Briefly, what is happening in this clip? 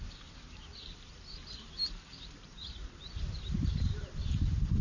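Ducklings peeping faintly in many short, high notes.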